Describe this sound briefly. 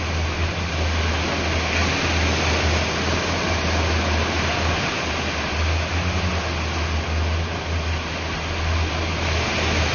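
Small waves washing onto a sandy beach, a steady surf hiss, over a constant low rumble.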